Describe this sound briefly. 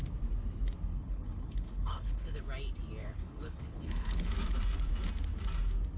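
Steady low road and engine rumble inside a moving minivan's cabin, with a few short knocks and rattles over the rough road.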